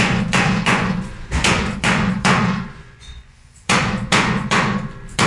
Sound from a blacksmith hitting metals with hammer.